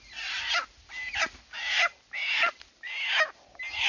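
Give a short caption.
A brown hen squawking in distress while held by its wings.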